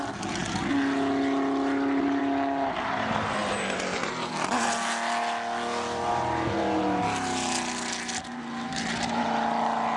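Racing cars' engines, among them a Ford GT40's V8, running hard as the cars take a corner one after another. The engine pitch steps down and up repeatedly with braking, gear changes and acceleration, with a quick rev blip near the end.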